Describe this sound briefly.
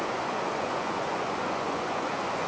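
Steady rushing of a shallow, fast-flowing river running over rocky riffles around wading anglers, with a few faint ticks.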